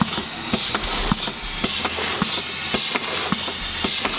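CPM 500 pneumatic piston filler running in automatic with its flow controls opened for a faster fill: a steady hiss of air and liquid, with frequent sharp clicks from the cycling valves and piston.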